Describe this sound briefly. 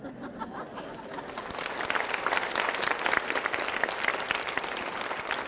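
A congregation applauding in a large church hall.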